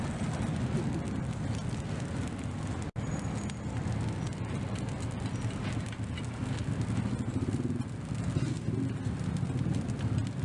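Busy street-stall ambience: a steady hum of traffic and background voices, with fine crackling from the charcoal grill. The sound drops out for an instant about two and a half seconds in.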